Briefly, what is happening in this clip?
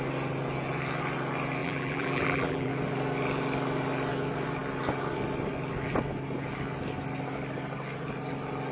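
A helicopter flying with a junked car slung beneath it makes a steady engine and rotor drone with a constant low hum. The drone slowly fades as the helicopter moves away.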